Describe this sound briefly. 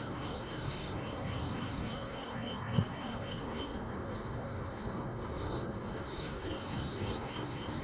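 Rainforest ambience: a steady, evenly pulsing insect trill.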